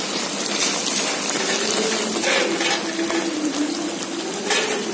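Chicken curry gravy bubbling and sizzling steadily in a pan as it reduces to a thick semi-gravy. The slotted spatula clicks against the pan twice.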